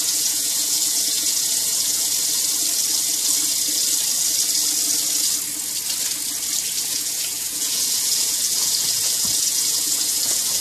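Kitchen faucet running in a steady stream into a sink, a constant rushing of water that dips slightly in loudness partway through.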